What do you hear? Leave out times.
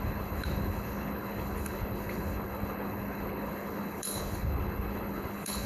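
Heavy nail nippers snipping through a thick, fungus-thickened toenail: a series of sharp clicks, about five.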